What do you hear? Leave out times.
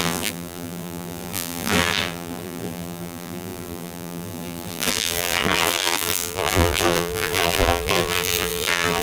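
Close tabletop handling sounds.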